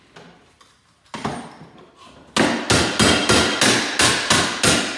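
Hammer striking the cap on a cordless grass trimmer's head, which is clamped in a bench vise. A few light knocks come first, then about two and a half seconds in a quick, even run of hard blows starts, about three a second.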